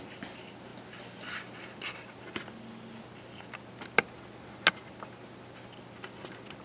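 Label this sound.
3D printer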